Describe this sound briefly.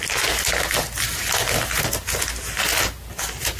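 Advertisement paper crinkling and rustling in irregular spurts as hands fold and press it tight around a small rock.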